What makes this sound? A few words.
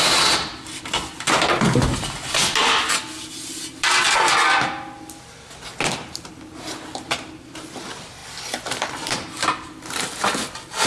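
drill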